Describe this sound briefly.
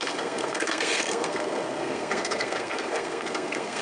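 Handling noise from the opened Denon AVR-2802 receiver: its metal chassis being shifted on the bench and RCA plugs pushed into its back-panel jacks, with soft scrapes and small clicks.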